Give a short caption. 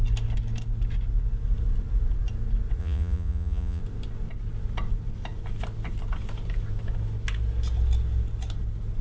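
Small metal clicks and clinks as an industrial sewing machine's cover plate is set back over the needle area and its screws are fitted and turned with a screwdriver. A steady low hum runs underneath and is the loudest part.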